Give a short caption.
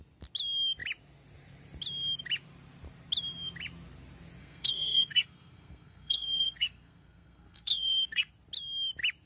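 Caged red-headed prenjak, a tailorbird, calling over and over.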